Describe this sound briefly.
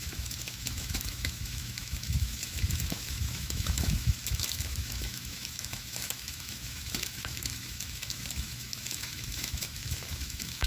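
Snowfall landing in the woods.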